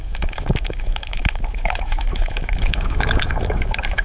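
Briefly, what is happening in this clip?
Underwater gurgling and bubbling heard through a GoPro's waterproof housing, with scattered clicks and knocks throughout.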